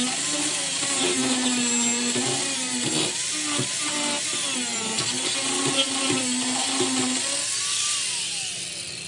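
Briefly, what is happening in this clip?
Handheld power tool running, its pitch wavering as it runs.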